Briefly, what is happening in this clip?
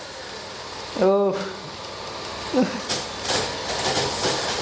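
Belt-driven RC drift car running across a wooden floor: its electric motor, cooling fan and belt drive whirring, with tyres sliding on the boards.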